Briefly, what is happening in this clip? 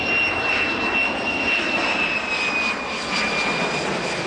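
F-35C Lightning II's single Pratt & Whitney F135 turbofan on approach: a steady high whine over a rumble.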